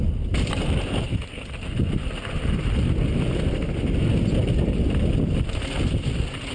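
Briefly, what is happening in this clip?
Wind buffeting the microphone of a helmet-mounted camera, with mountain bike tyres rolling over a dusty dirt trail on a fast downhill run.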